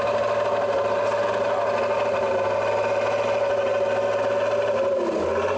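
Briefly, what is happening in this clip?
Diesel engine of a Praga V3S 6x6 trial truck running under load at steady high revs as it climbs a sandy slope.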